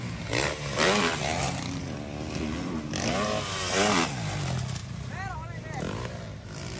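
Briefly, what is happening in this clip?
Motocross bikes racing on a dirt track, their engines revving hard and dropping back again and again as riders accelerate out of turns and over jumps. The pitch keeps rising and falling, with more than one bike heard at once at times.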